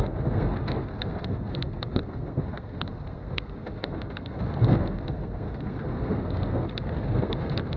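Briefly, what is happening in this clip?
Cabin sound of a 2006 Holden Barina driven hard on a dirt khanacross course: the engine and tyre rumble run throughout, with a rapid scatter of sharp ticks from gravel striking the underbody and wheel arches.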